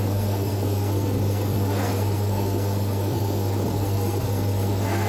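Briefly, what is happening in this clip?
Vulcan FC-500VC flatbed cutter running with a steady hum as it starts its job, reading the registration mark and QR code on the print.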